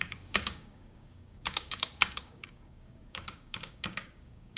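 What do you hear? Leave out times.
Typing on a SteelSeries Apex Pro's linear OmniPoint mechanical switches, with no click mechanism: quick runs of key presses clacking, broken by a few short pauses.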